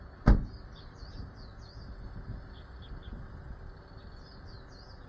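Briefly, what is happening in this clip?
Small birds chirping repeatedly in short calls.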